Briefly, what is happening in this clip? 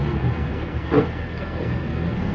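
Petrol glugging out of a plastic jug into an emptied steel fuel tank through the pump opening.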